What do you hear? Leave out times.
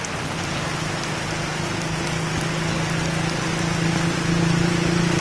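Heavy rain falling on a flooded road, a steady hiss.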